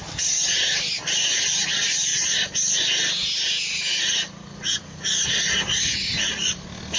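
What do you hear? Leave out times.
An animal's harsh, high-pitched calling that goes on throughout, broken by many short, irregular pauses.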